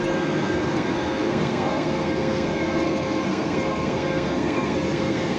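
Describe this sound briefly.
Steady running rumble heard from inside a moving passenger vehicle, even and unbroken throughout, with a few faint brief tones over it.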